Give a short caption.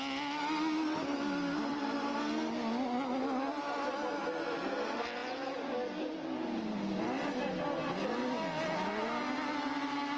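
Several 1600-class autocross buggies racing together on a dirt track, their engines revving high and dropping over and over. The overlapping engine notes keep sweeping up and down.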